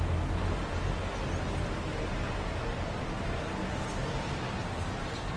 Cra., Medellín, Belén, Medellín, Antioquia, Colombia - La 30 A
Principalmente se escucha el ruido de automóviles, motos y buces. Se escucha el sonido de motores y del viento, pitos de diferentes vehículos. Se alcanza a oír como algunas personas hablan. Se alcanza a escuchar música. Silbido.
1 September 2022